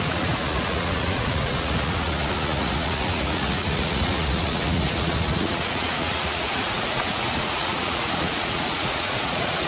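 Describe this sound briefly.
Waterfall rushing in a steady even roar, with low rumbles that come and go.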